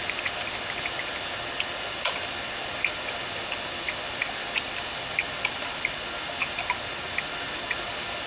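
Computer keyboard keystrokes: irregular single key taps, with one much louder tap a little over two seconds in.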